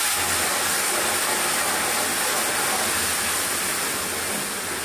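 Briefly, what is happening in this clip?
Water splashed into a hot kadhai of fried onions and Maggi masala sizzles hard, the step that keeps the masala from burning.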